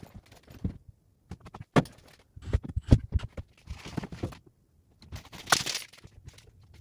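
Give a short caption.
Handling and work noise: scattered knocks, clatter and footsteps as lumber is set on a wooden frame, with tool-belt hardware jingling.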